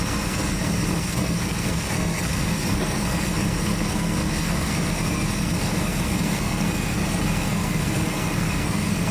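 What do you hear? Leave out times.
1991 Chevrolet Camaro engine idling steadily, running on a newly installed alternator.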